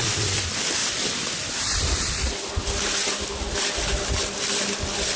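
A flying insect buzzing at a steady pitch, starting about two and a half seconds in.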